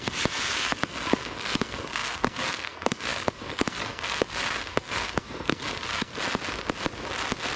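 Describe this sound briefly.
Fireworks display: a continuous rapid barrage of bangs and pops from bursting shells and launches.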